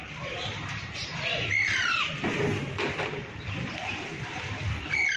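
Alexandrine parakeet calling twice, about three and a half seconds apart. Each call is a short screech that falls steeply in pitch.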